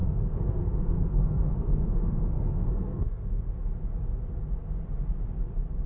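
In-cabin tyre road noise from a Tesla Model 3 on Michelin MXM4 tyres at 39 psi, a steady low rumble. About three seconds in it changes from a rough road surface to a smooth one, and the upper part of the rumble drops clearly quieter: road noise from the rough surface, the part that differs by around 7.5 decibels between 50 and 1,000 hertz.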